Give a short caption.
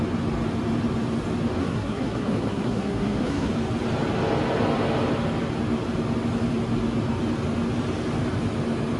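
Steady machine hum with an even fan-like whoosh, two low tones holding throughout.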